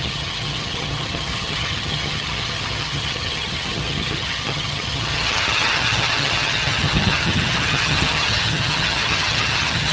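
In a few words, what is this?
frying oil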